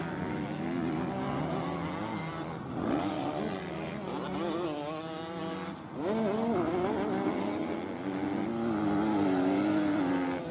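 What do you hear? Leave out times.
Several motocross bikes racing. Their engines rev up and down through the gears, overlapping, with the pitch rising and falling as they pass.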